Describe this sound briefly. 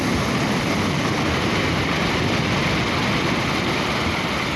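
Rough sea surf.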